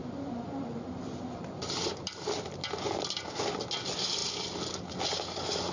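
Whole freshwater crabs cooking in a steaming pot, stirred with chopsticks: from about one and a half seconds in, the shells crackle and clatter over a hiss, after a steady low hum.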